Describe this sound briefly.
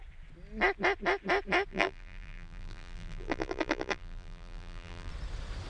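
Mallard-type duck quacking.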